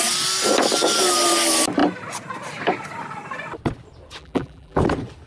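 A handheld electric angle grinder runs steadily with a motor whine as it sands a carved wooden block, then cuts off about two seconds in. Several sharp wooden knocks follow as the wooden blocks are set down on the table.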